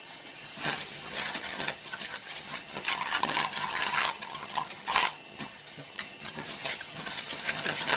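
Hands rummaging through a fabric bag inside a metal trunk: rustling and shuffling with scattered knocks and clatters, the sharpest about five seconds in and again near the end.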